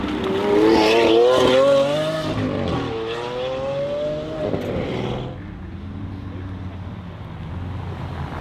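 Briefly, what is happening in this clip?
Supercar engine accelerating hard, its revs climbing and dropping back at several quick upshifts.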